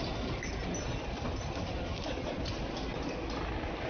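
Loud street-disturbance ambience: a steady, dense rumble with scattered sharp clicks and clatters throughout.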